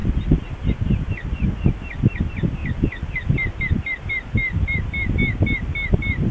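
A bird of prey calls a fast series of short, falling notes, about four a second, beginning just after the start. Low, irregular gusts of wind buffet the microphone underneath.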